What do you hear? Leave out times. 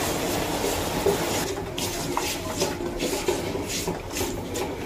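Silicone spatula stirring and scraping atta (whole-wheat flour) roasting in ghee in a nonstick frying pan.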